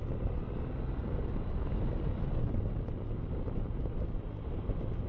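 BMW R1200R boxer-twin motorcycle engine running steadily at road speed, mixed with wind rushing over a helmet-mounted microphone.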